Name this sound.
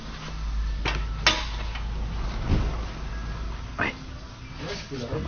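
hand tools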